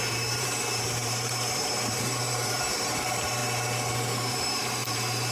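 Electric mixer motor running steadily, beating cake batter. A few light clicks near the end.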